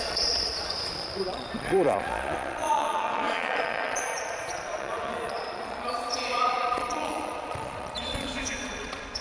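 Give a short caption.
Futsal ball being kicked and bouncing on a hard sports-hall floor, with players' shouts and calls, all echoing in the large hall.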